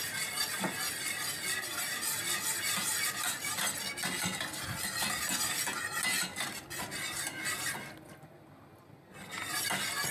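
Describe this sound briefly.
Wire whisk stirring milk into a butter-and-flour roux in a stainless steel pan, scraping and clicking against the metal as it works out the lumps of flour.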